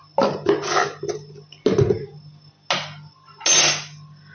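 Kitchen handling noises: a few light clicks and knocks, then one louder brief scrape or rustle near the end, over a faint steady low hum.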